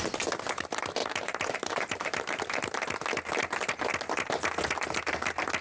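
A small group of people applauding: many separate, irregular hand claps, steady throughout.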